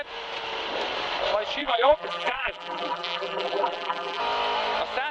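Lada 2107 rally car's four-cylinder engine running hard on a rally stage, heard from inside the cabin. Short bursts of the co-driver's pace notes come over it.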